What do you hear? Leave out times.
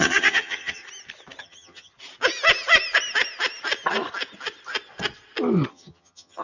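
Eating by hand: scattered small clicks and smacks of mouths chewing and fingers working rice on plates.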